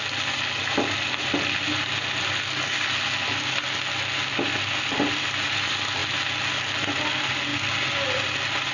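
Chopped spring onions and vegetable strips sizzling steadily in hot oil in a metal wok, with a few short scrapes of a metal spatula against the pan as they are stirred.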